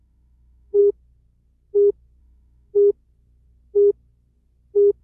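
Countdown slate beeps: five short, identical beeps of one steady tone, one each second, counting down to the start of a broadcast.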